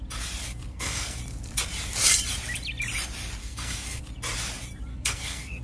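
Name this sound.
shovel in sand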